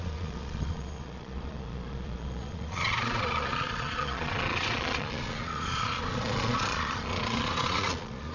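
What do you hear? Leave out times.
A power tool running under load in long stretches.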